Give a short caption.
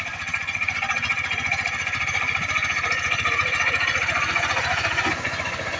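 Single-cylinder diesel engine of a walking tractor running with a fast knocking beat while its rotary tiller churns soil.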